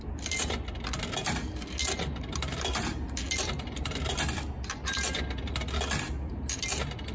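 Coins being pushed one by one into a vending machine's coin slot, clinking in the hand and dropping inside the machine: a rapid run of sharp metallic clicks that stops shortly before the end.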